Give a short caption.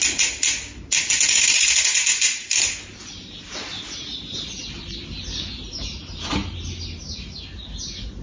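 Carbon-Ti X-Hub SP rear hub freewheeling, its 4 pawls ticking over a 56-tooth titanium ratchet ring in a fast clicking buzz.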